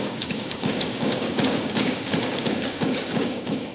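Applause from members of the house: many quick, sharp knocks overlapping. It starts abruptly and dies away near the end.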